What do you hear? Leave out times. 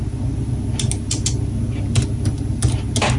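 Typing on a white Apple Magic Keyboard: faint, irregular key clicks in small clusters, over a low steady hum.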